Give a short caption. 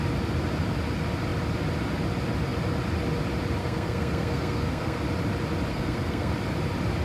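EH500 electric locomotive's cooling blowers running loud and steady: a constant rushing noise with a steady hum and whine on top.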